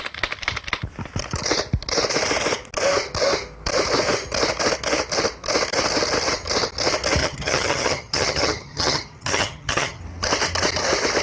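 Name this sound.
crackling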